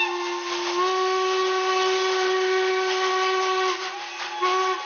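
Several steam locomotive whistles blowing at once in long held blasts of different pitches, shifting pitch slightly a couple of times, with a short final blast shortly before they cut off near the end.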